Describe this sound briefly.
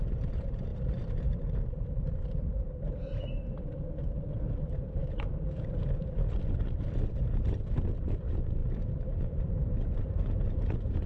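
Wind rushing over the microphone and road rumble while riding a bicycle through city streets, with a steady hum and scattered clicks and rattles.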